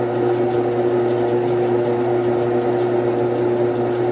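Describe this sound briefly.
Grizzly G9972Z 11x26 bench lathe running steadily under power during thread-cutting passes, a continuous motor hum with a few held tones from the drive and gears.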